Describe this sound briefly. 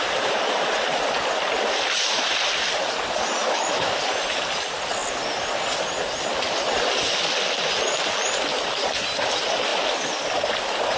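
Water and mud sloshing and splashing steadily as a herd of elephants wallows in a muddy waterhole, with a few sharper splashes.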